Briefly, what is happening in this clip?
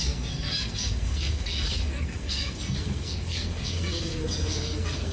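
A flock of zebra finches calling constantly while feeding.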